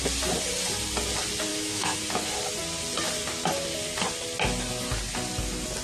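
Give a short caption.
Wooden spatula stirring and scraping chopped boiled eggs and sautéed vegetables around a black kadai, with light sizzling from the hot oil as the egg thoran is stir-fried. Scattered sharp knocks of the spatula against the pan.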